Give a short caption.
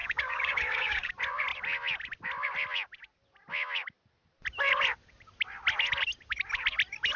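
Quail calling: a dense run of short calls in quick succession.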